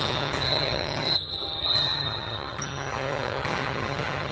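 Sound of basketball play in a gym: the ball bouncing on the hardwood court, sneakers squeaking, and players' and spectators' voices echoing in the hall.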